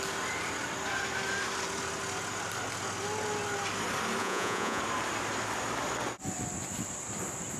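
Outdoor ambience: a steady hum of road traffic with a few faint bird calls, then, after an abrupt cut about six and a half seconds in, a steady high-pitched insect buzz.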